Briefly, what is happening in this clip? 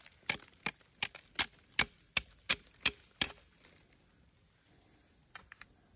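Aerosol can of tree-marking paint being shaken.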